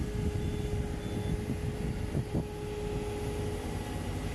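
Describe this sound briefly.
Tow boat's engine running under way, with wind and water noise and a steady mid-pitched whine that drops out and returns several times.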